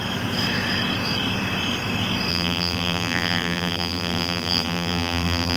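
Evening chorus of crickets and other insects: steady, high-pitched trilling and pulsed chirping, faint.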